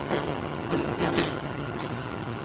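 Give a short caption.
Inside a TTC Toronto Rocket subway car running between stations: the steady rumble of the moving train.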